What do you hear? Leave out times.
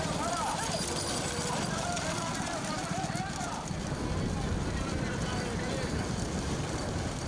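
Men's voices shouting and calling in bursts over a continuous low rumble of wind and road noise as racing bullock carts run along the road.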